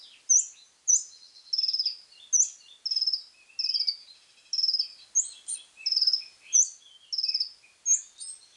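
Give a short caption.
Birds chirping.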